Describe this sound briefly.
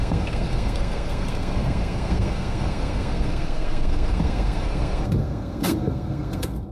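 A Vauxhall car's engine running.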